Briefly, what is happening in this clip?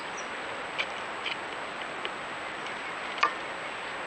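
Steady hiss of a trail camera's microphone outdoors.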